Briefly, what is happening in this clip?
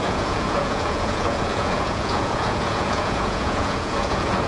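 Heavy rain pouring steadily, a loud, dense and even hiss.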